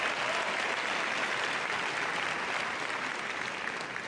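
Audience applauding, a dense patter of clapping that dies away toward the end.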